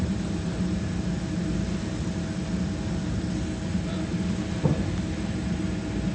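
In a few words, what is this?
fireworks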